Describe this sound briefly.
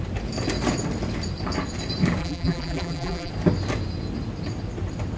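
A poodle nosing and pushing a clam-shell treat toy across carpet, with the toys and treats inside it.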